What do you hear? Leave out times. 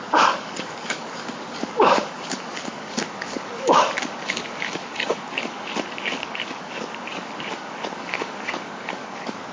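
A man's short, forceful grunting exhalations, one with each pull-up rep.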